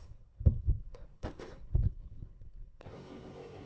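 Scattered metal clinks and knocks of tools at work on an engine, then a sudden switch about three seconds in to the steady loud rush of a shop heater blowing.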